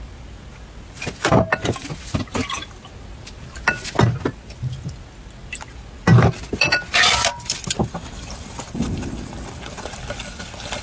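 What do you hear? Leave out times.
Scattered clicks, taps and clinks of food and dishes being handled at a glass mixing bowl on a wooden table.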